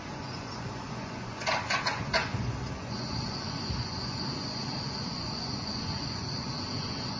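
Crickets chirring steadily and high-pitched in the installation's soundtrack, coming in about two and a half seconds in, heard over a low steady hum in the gallery room. Just before they start there are four quick sharp clicks.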